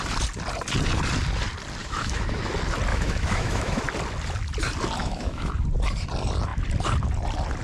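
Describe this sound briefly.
French bulldog close to the microphone, wading and splashing through shallow river water with a long stick in its mouth, its dog noises mixed into steady, dense water sounds.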